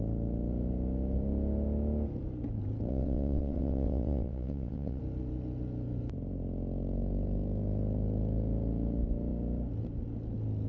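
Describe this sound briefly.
BMW R nineT Scrambler's air/oil-cooled 1170 cc boxer twin through an Akrapovic muffler, heard from the saddle as the bike pulls up through several gears.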